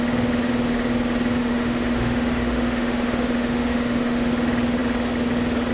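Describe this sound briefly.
A machine's steady hum: one constant low tone with a fainter higher tone, unchanging throughout.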